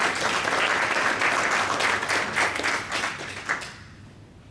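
Audience clapping, a room of hands applauding that dies away about four seconds in.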